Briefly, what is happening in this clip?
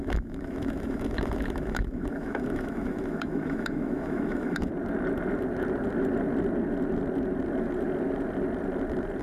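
Bicycle rolling along a paved path, a steady noise from the tyres and the moving bike. Occasional sharp knocks and rattles come in from bumps.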